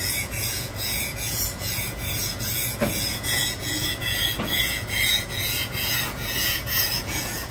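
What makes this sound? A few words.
whetstone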